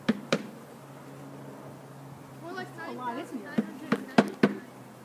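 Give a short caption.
Wooden bee package being knocked to shake the last bees into the hive.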